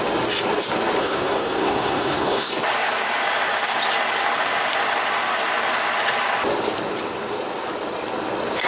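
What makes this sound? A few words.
hiss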